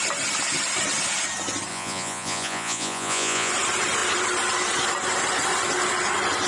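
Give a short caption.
Automatic aerosol-cap assembly machine running.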